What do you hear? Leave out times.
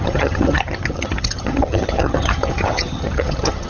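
Broth sloshing and dripping as chopsticks lift long sausages out of a metal pot of spicy soup, with constant wet clicking and a few sharper splashes and scrapes.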